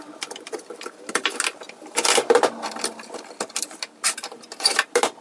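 Irregular plastic and metal clicks, knocks and rattles as drives and their cables are worked loose from the drive cage of a Compaq Presario 6000 desktop case. The loudest clusters come about halfway through and again near the end.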